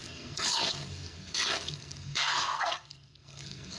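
A large spoon stirring thick soya-bean and tomato stew in a big metal pot: three wet scraping strokes about a second apart, with a faint frying sizzle between them and a short lull near the end.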